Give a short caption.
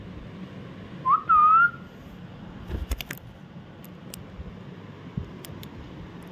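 Pet parrot whistling two short notes.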